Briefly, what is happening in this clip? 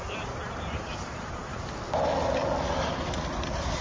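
Wind rumbling on a phone microphone outdoors.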